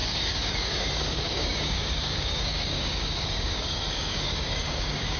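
Lishitoys L6052 toy quadcopter's small electric motors and propellers whining in flight, the high whine wavering in pitch as the throttle changes. Under it is a steady low wind rumble on the microphone.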